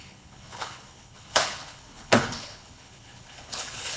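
Cardboard-and-foam packaging of the engine's radiator being handled and opened on a table: sharp knocks and clacks, two of them loud and close together about one and a half seconds in, with softer rustling near the end.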